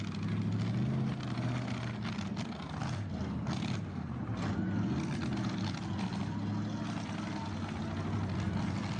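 Demolition-derby pickup truck engines running and revving hard, the pitch rising and falling, with a couple of sudden knocks of trucks colliding about three and a half and four and a half seconds in.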